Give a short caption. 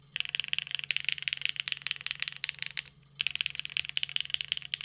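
Typing on a plateless Geonworks W1-AT mechanical keyboard with lubed Gateron Raw switches and GMK keycaps. The fast clacking comes in several bursts with short pauses.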